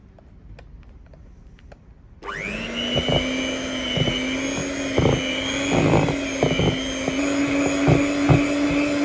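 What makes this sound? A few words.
hand mixer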